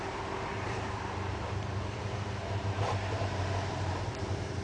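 Rottweiler growling low and without a break while play-biting a person's hand, loudest in the middle of the stretch.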